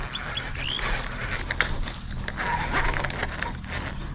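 Rustling of leaves and brush with handling clicks as a snagged fishing lure is pulled free of the bankside vegetation, swelling louder about a second in and again around three seconds in.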